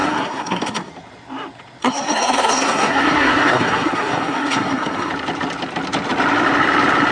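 An outboard motor's electric starter cranking the engine, which does not fire: there is no fuel tank connected, and the battery is low. It stops about half a second in and starts cranking again about one and a half seconds in. The owner blames over-long battery cables.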